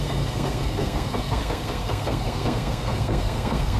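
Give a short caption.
Wyss Mirella Universal 2000 washing machine.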